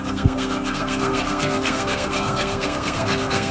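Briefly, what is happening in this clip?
Small file rasping on brass in quick, even back-and-forth strokes, filing out the metal between two drilled holes in a brass hammer head to open them into one slot for the handle.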